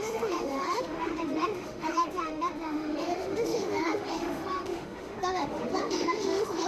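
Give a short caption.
Children's voices: a girl talking close by over a steady babble of many children speaking at once.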